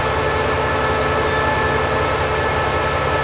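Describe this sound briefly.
Diesel-electric locomotive standing with its engine idling: a steady low engine hum with a steady high whine on top.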